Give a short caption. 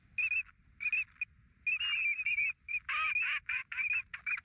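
A dense, continuous chorus of duck calls, many quick repeated calls overlapping.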